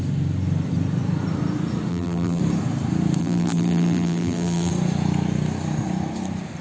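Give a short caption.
Tractor engine running steadily with a low, even rumble, driving the borewell lifting machine through its PTO shaft.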